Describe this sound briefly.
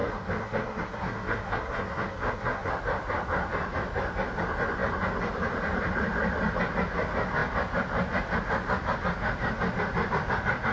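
Steam exhaust beats of the RSH 0-6-0 tank engine 7684 "Meaford No. 2" working hard up the 1-in-19 bank, a steady rhythmic chuffing that grows louder as the locomotive approaches.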